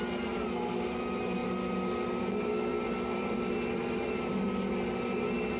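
Electric stand mixer running steadily with a motor hum while it mixes bread dough in its stainless steel bowl, with one short click near the end.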